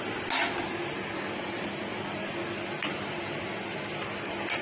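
A metal spoon clinks against a plate three times, the first the loudest, while thick haleem is spooned onto it.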